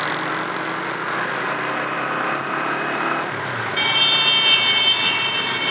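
Steady drone of a motorcycle ride through city traffic: the engine runs evenly under road and traffic noise. Past the middle, a high steady tone sounds for about two seconds.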